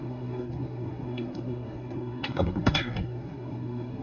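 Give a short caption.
Minced lemongrass, chili and garlic being tipped into a small nonstick frying pan and worked with a utensil, over a steady low hum.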